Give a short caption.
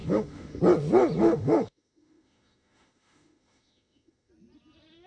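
Goats bleating.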